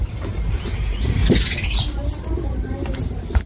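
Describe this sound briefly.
Birds chirping over a low rumble, with scattered knocks and clatter.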